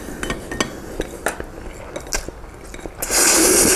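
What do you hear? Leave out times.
A person slurping instant fried noodles off chopsticks in several short, loud sucking pulls.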